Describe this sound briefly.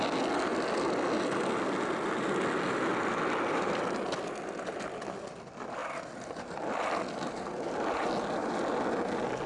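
Skateboard wheels rolling loudly over rough pavement, with scattered sharp knocks of the board against the ground and curb.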